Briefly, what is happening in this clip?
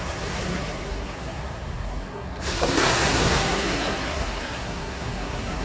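Small waves washing up a concrete harbour slipway.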